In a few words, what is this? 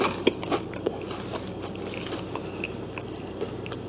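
chewing fries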